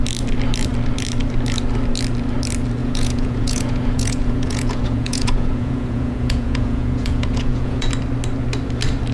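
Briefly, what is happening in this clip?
Ratchet wrench clicking in quick runs of strokes with short pauses, as the rocker box bolts are run down and torqued.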